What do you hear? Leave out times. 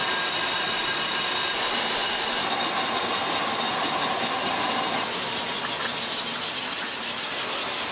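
Bottling-line machinery running: a steady hiss of conveyors and filling machines.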